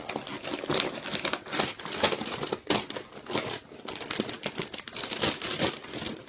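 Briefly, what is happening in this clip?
Brown wrapping paper crinkling and rustling in irregular crackles as a toddler handles and pulls open a paper-wrapped present.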